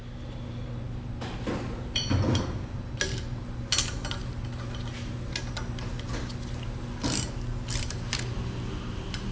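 Hand tools working on metal, including a ratchet wrench, make scattered short clicks and taps while nuts on a fire hydrant stem coupling are tightened. A steady low hum runs underneath.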